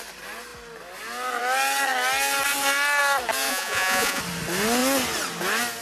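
Polaris snowmobile engine revving hard under load. The pitch climbs for about two seconds, drops suddenly, then rises and falls once more near the end.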